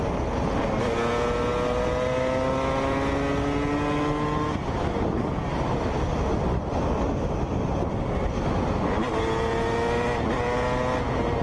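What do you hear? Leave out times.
Dirt bike engine heard from the rider's seat, revving up through the gears: its pitch climbs and drops back at each shift, several times over, with a steady rush of wind noise underneath.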